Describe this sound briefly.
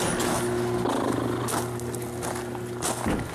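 Footsteps on gravel and the knocks and clicks of a person climbing into a car.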